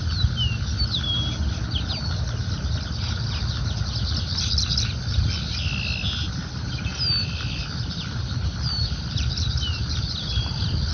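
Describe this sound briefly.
Birds chirping and calling, with short falling notes and trills, over a steady low rumble of wind on the microphone.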